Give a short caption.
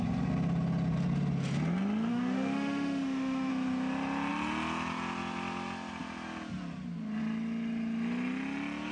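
Off-road Toyota 4x4's engine revving up and down repeatedly as it crawls over boulders, the pitch climbing and dropping several times.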